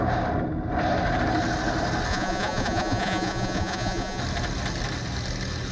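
Bandsaw with a fine-tooth metal-cutting blade running steadily while a thin aluminum sheet is fed into the blade. The motor hum is steady, with rougher blade noise in the first second and again briefly around three seconds in.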